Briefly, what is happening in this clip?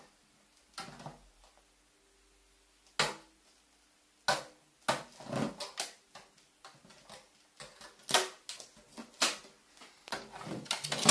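Carrion crow pecking and knocking a metal drink can on a wooden tabletop.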